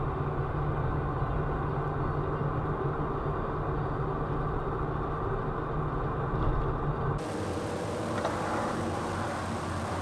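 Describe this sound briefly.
Steady engine and road noise of a car driving along, heard from inside the cabin.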